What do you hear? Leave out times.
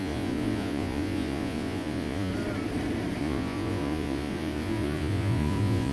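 Combine harvester harvesting corn, heard from inside the cab: a steady low drone of the engine and machinery.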